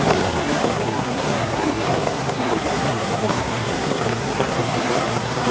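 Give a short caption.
Steady rush of wind over the microphone of a motorcycle riding at road speed on a blustery day, with road and tyre noise mixed in.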